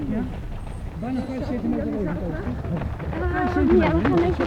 Sound effects > Human sounds and actions
Group Running. Steps. People
Group runnibng on park Recorded that sound by myself with Recorder - H1 Essential